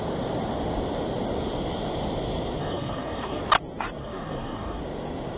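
Surf breaking and washing over shoreline rocks: a steady rush of churning swell. About three seconds in there is a sharp click, followed by a fainter one just after.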